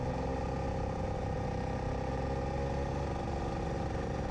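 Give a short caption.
Motor scooter engine running under way, heard from the rider's seat.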